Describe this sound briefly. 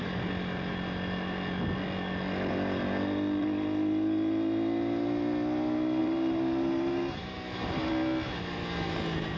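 YX 160cc four-stroke single-cylinder pit bike engine under way on the road.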